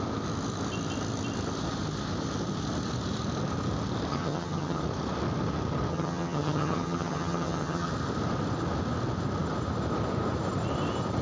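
Motorcycle riding along a road at steady speed: continuous engine and road noise with wind rushing over the microphone.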